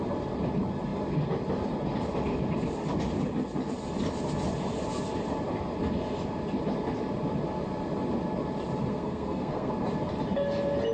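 Electric commuter train on the Tobu Kinugawa Line running at speed, heard from inside the passenger car: a steady rumble of wheels on rails with irregular clicks. Near the end two steady tones sound together, the higher one starting slightly before the lower.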